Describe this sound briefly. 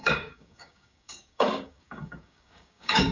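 Steel bolts and washers clinking against each other and the tabletop as they are picked up and a bolt is fitted through steel linkages. There is a string of short, ringing metallic clinks.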